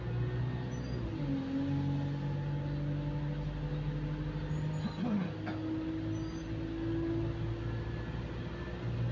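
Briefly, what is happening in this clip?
Alexander Dennis Enviro200 single-deck bus heard from inside the saloon while driving. Its engine note climbs slowly and drops back at each automatic gear change.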